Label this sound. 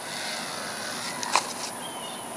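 birds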